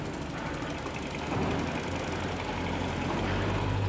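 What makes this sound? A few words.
boat engine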